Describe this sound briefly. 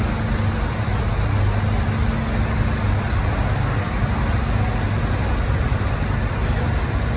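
Steady low drone of a river tour boat's engine, with an even hiss over it.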